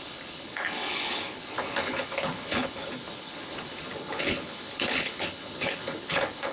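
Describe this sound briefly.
Scattered, irregular clicks and taps of pliers and stiff copper wire against a metal breaker panel, as ground and neutral wires are worked into its bus bar.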